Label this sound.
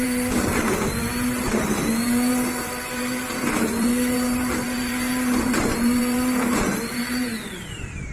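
string trimmer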